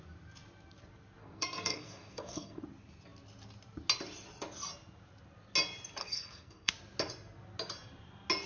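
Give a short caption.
A spoon clinking and scraping against a pot and a bowl as boiled instant noodles are scooped out.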